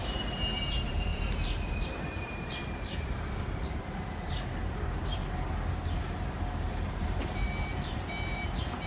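Steady low engine rumble with small birds chirping over it. About seven seconds in, a reversing beeper starts, beeping about once a second.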